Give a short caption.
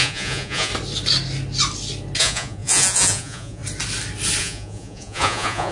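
Pen scratching lines onto a paper blouse pattern along a steel ruler, with paper rustling and the ruler being shifted: a string of short, irregular scratching strokes.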